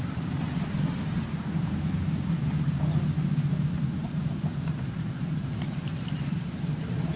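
Steady low rumble, like a running engine or traffic, with a few faint clicks of a cooked prawn's shell being pulled apart by hand.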